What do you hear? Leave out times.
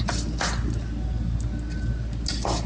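Hand handling noise: a handful of short, sharp taps and knocks, spread out.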